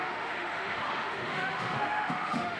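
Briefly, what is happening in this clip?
Live basketball game sound: the ball bouncing on a hardwood gym floor, with indistinct voices of players and spectators.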